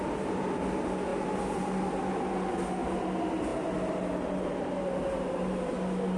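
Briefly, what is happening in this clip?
Madrid Metro train running past in a tunnel at close range: a steady rumble of wheels on rails with a low steady hum and a motor whine that slowly falls in pitch.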